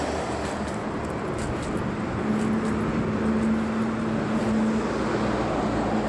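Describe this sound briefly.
Steady city road traffic noise, with a rolling rumble as a wheelchair moves along the paved sidewalk.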